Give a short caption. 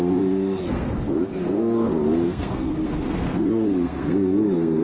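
Yamaha motocross bike's engine, heard from on board, revving hard and dropping off again and again: the pitch climbs as the rider accelerates through the gears and falls away when the throttle is shut for the corners and jumps.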